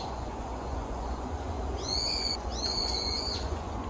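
A bird calling twice in the trees: two high, clear whistled notes about two and three seconds in, each well under a second long and sliding up at its start, over a steady low rumble.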